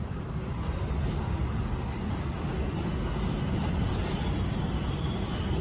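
R68 subway train approaching on elevated track: a steady low rumble that slowly grows louder, swelling a little about five seconds in.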